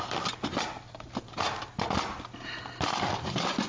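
Wooden utensil drawer being slid out of a wooden camp kitchen box, its metal cooking utensils rattling inside: a string of irregular sharp knocks and clatters, the loudest about a second and a half, two and three seconds in.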